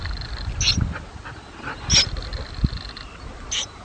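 Three short, high peeps from a hand-held nestling songbird, spaced about a second apart, over a low rumble of wind or handling on the microphone.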